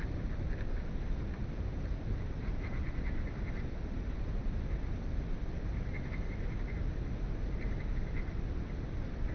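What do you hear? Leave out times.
Steady low rumbling noise throughout, with faint intermittent metallic clinks and scrapes as a clutch pedal assembly is handled in a steel bench vise.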